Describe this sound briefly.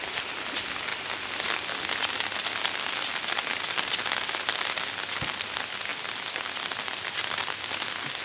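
Steady rain falling, with many sharp drop hits close by.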